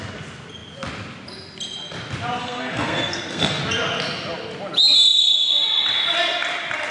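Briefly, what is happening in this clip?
Basketball game in a gym hall: players' voices and the ball bouncing on the hardwood floor.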